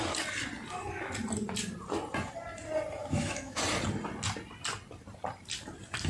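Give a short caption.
Person eating rice and fried fish by hand: chewing and wet mouth smacks, with soft irregular clicks of fingers mixing food on the plate.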